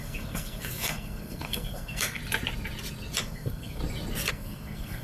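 Metal palette knife tapping and scraping against a paint palette: about five light, separate clicks in near quiet, the sharpest a little past two seconds in.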